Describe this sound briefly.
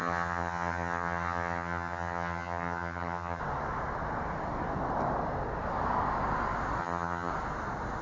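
Boeing 737-800's CFM56 jet engines running at taxi power, a steady distant rush of noise that slowly fades.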